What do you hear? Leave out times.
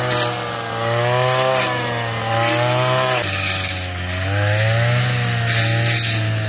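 Petrol brush cutter running under load, its engine pitch wavering up and down as it cuts through weeds and grass.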